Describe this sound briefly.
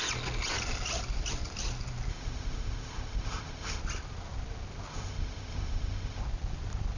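Brushless electric RC buggy pulling away and driving across grass.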